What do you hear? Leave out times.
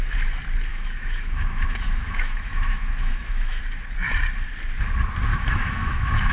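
Wind buffeting the microphone and choppy water rushing and slapping against a sea kayak's hull as it is paddled through rough, fast-moving water.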